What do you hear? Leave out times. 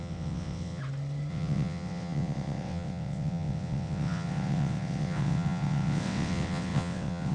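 Nodwell 119 tracked snow carrier's engine running under load while maneuvering in snow.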